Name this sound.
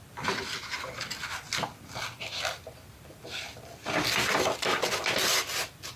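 paper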